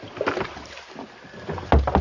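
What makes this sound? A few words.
boat hull slap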